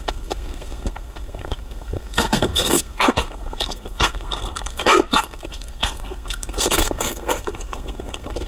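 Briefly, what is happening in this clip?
Close-miked eating of red-sauced squid: wet biting, chewing and smacking.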